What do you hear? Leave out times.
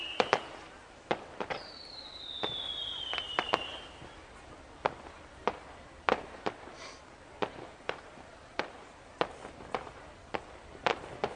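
Fireworks display: a long run of sharp bangs and crackles from bursting shells.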